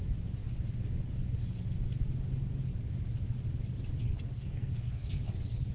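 Steady high-pitched drone of insects in the surrounding forest over a low steady rumble, with a few short falling bird chirps about four and a half seconds in.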